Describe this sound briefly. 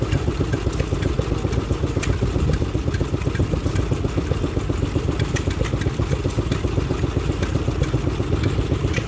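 Vintage stationary engines running steadily with an even firing beat.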